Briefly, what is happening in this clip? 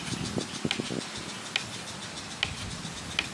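Sharp clicks and clinks of camp cooking gear being handled.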